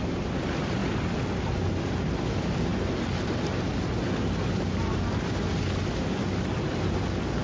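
Steady wind noise on the microphone over water washing, with a faint low engine hum underneath.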